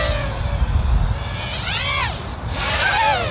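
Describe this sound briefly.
Small 3-inch FPV quadcopter on 1105-size 6000 KV motors, a 3S battery and Gemfan 3025 propellers, buzzing as it is flown acro. Its whine glides up and down with the throttle, with several short sharp punches.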